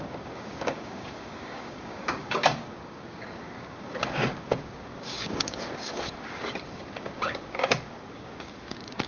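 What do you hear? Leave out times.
Irregular clicks, knocks and rustles from hands handling coiled power cords and the plastic case of a portable jump starter, close to the microphone.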